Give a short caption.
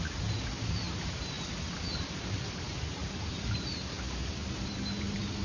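Outdoor ambience.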